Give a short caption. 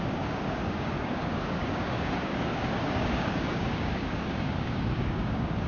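Ocean surf breaking and washing up a beach, a steady rush of waves and foam, with wind rumbling on the microphone.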